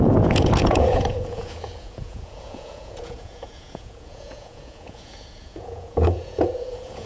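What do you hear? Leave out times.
Mountain bike ridden fast down a bumpy dirt trail.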